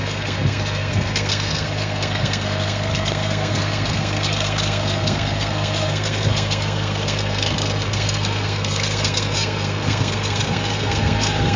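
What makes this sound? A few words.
tractor engine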